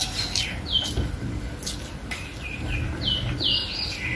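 A small bird chirping faintly: a run of short chirps that fall in pitch, several close together in the second half. Soft clicks of fingers mixing rice on a plate sit underneath.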